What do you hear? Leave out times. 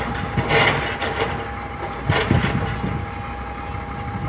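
Heavy-equipment diesel engines running steadily with a constant whine, while an excavator at work gives irregular clanks and knocks, about eight in all.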